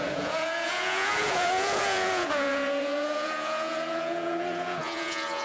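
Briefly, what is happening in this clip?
Racing car engine at high revs.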